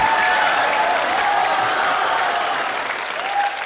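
Studio audience applauding, a dense steady clapping that thins out and fades near the end.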